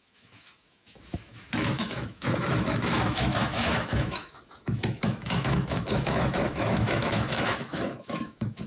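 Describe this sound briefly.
Knife sawing through a crusty loaf of bread on a wooden cutting board.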